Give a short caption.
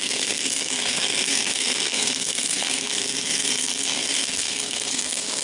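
Stick-welding arc crackling steadily as a seam weld is run on galvanized steel pipe.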